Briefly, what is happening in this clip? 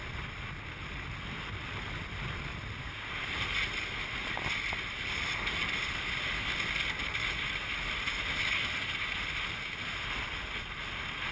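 Wind rushing over the microphone and road noise from a motorbike taxi in motion through city traffic.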